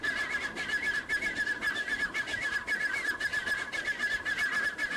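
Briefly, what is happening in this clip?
Narrow-gauge 2-6-2T steam tank locomotive working hard up a steep climb, heard from a coach behind it, with a steady high-pitched squeal over continuous rushing, clattering noise.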